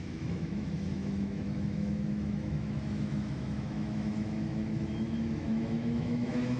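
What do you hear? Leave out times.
A procession of motorcycles and scooters riding past, their engines running together.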